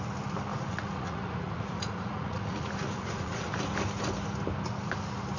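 Chocolate cake batter being stirred by hand in a stainless steel bowl: scattered light clicks and taps of the utensil against the metal, with a sharper click near the end, over a steady low hum.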